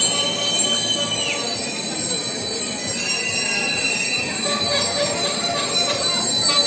Slovenska cesta, Ljubljana, Slovenia - Protest from the balconies goes to the wheels / Protest z balkonov gre na kolesa
After weeks of silence..... Ljubljana is very much alive again and it shows:
DON'T TAKE OUR FREEDOM TO US!
In the weeks when we, as a society, are responding jointly to the challenges of the epidemic, the government of Janez Janša, under the guise of combating the virus, introduces an emergency and curtails our freedoms on a daily basis. One after the other, there are controversial moves by the authorities, including increasing police powers, sending troops to the border, spreading false news about allegedly irresponsible behavior of the population, excessive and non-life-limiting movement of people, combating hatred of migrants, eliminating the most precarious from social assistance measures, spreading intolerance and personal attacks on journalists and press freedom.